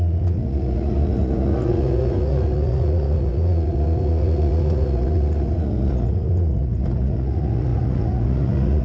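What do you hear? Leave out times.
Off-road vehicle's engine heard from on board, running over a strong low rumble as it drives a rough dirt trail.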